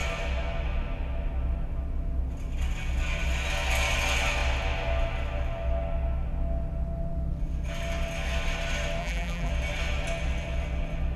Beyoğlu/Istanbul Province, Turkey - metal drawing
scraping floor of warehouse with long metal beam.
ST250 mic, Dat recorder
İstanbul, Marmara Bölgesi, Türkiye, 9 May 2007